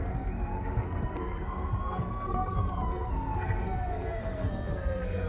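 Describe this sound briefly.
Siren wailing.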